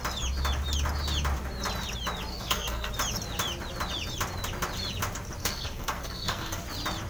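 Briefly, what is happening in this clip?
Small birds chirping continuously.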